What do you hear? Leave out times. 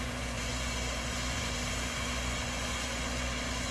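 Tracked JCB excavator's diesel engine running steadily as it swings and dumps its bucket.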